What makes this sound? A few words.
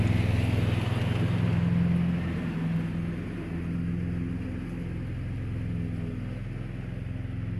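lawn tractor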